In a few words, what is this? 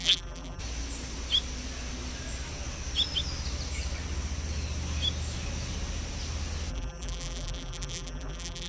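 myna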